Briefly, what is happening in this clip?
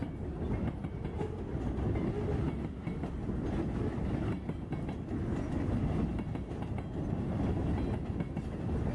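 A freight train's boxcars and tank cars rolling past, a steady heavy rumble with the steel wheels clattering on the rails.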